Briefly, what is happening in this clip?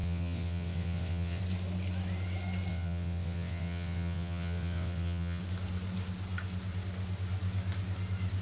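Breadcrumb-coated pasta sticks deep-frying in hot oil in a kadai: a steady bubbling sizzle with small crackles, over a steady low hum.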